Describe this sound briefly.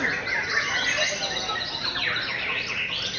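Several caged white-rumped shamas singing at once, a dense overlapping mix of loud whistles, trills and chattering phrases with no break.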